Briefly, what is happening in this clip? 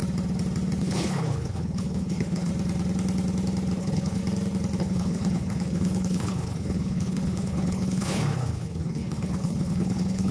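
Home-built two-cylinder motorcycle engine, made from two single-cylinder engines and fitted with short open exhaust pipes, running loud and steady, with two quick sweeps in pitch as it is revved.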